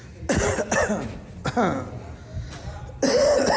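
A person coughing: four harsh coughs, the last one, near the end, the longest and loudest.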